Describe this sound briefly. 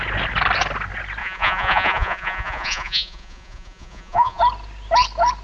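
Blue wildebeest calves bleating.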